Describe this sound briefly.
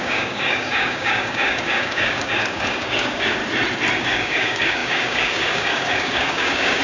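Lionel Hogwarts Express model steam locomotive running on its track.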